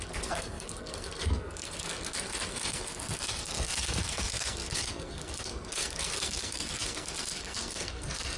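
Puppies scuffling over plush toys on a wooden floor: a run of rustling, crinkling and pattering, with a single thump about one and a half seconds in. It dies down near the end.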